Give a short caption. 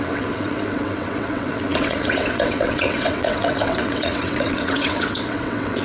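Liquid pouring from a carton into a plastic measuring jug, splashing and glugging unevenly as it fills.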